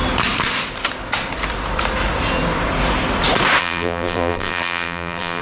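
Airsoft gas blowback pistols firing, a string of sharp, irregularly spaced cracks from several shooters. A brief beep sounds near the end.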